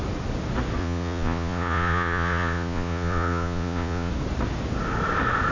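A man breathing through his nose with a faint whistle, several breaths a second or two apart. A few faint clicks come from fingers pressing on the plastic model hull.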